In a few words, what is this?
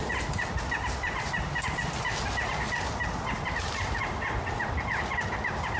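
animal call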